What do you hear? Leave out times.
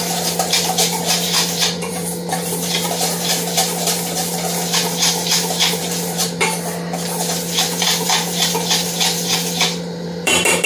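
Wire whisk stirring a dry flour mix in a stainless steel bowl, its wires ticking and scraping against the metal in quick light strokes.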